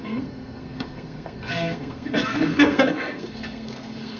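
Brief indistinct voices with a little chuckling, loudest around two to three seconds in, over a steady hum.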